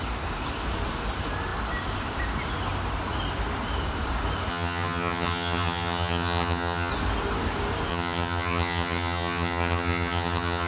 Soundscapes > Nature
Summer Forrest ambience, Balcome, East Sussex, UK
Forrest ambience, recording in a forrest near Balcombe, East Sussex - UK. 6/6/25
birds, birdsong, field-recording, forrest, nature, summer, UK